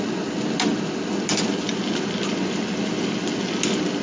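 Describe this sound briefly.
Butter and olive oil sizzling steadily in a hot skillet as minced garlic is spooned in.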